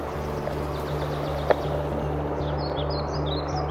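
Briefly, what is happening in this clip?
Steady rush of a shallow, fast-flowing river over stones.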